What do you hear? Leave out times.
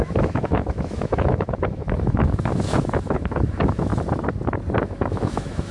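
A small boat under way at sea: wind buffeting the microphone and water splashing along the hull, over the boat's steady low engine drone.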